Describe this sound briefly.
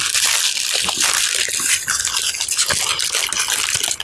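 A person chewing a crunchy battered chicken strip sandwich close to the microphone: irregular crisp crunches and mouth sounds, the fried batter still crunchy.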